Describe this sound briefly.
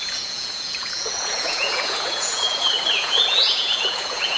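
Tropical wetland ambience: a steady high-pitched insect drone over a soft wash of background noise.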